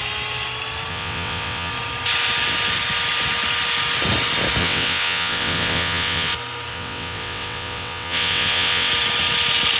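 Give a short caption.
High-speed rotary cutting tool running steadily with a high whine while cutting the accelerator-cable bracket.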